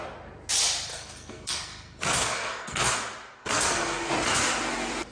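A series of about seven irregular knocks and thuds from work on wall trim, each ringing briefly in a bare drywalled room.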